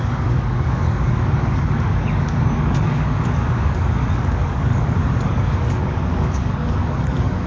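Steady low rumble of outdoor background noise, with a few faint, brief high chirps.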